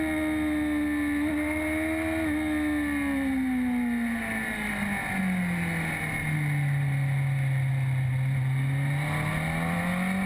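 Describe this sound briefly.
Sport motorcycle engine heard from on board at speed on a race track, its pitch rising and falling as the rider accelerates and slows.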